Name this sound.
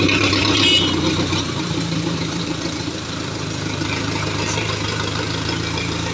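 truck engine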